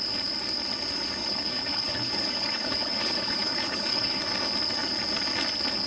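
Beef bulgogi with onions cooking in its juices on a round griddle over a gas burner: a steady hiss and rush, with light scrapes of a spatula stirring.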